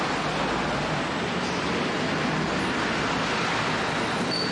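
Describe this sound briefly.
Busy city road traffic passing, a steady rush of engines and tyres.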